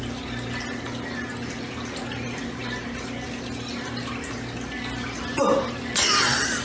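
A low steady electrical hum. Near the end comes a short cry falling in pitch, then about half a second later a louder sudden vocal outburst that trails off.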